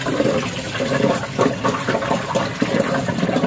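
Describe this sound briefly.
Water from a tap running into a metal pot as uncooked rice is washed in it by hand.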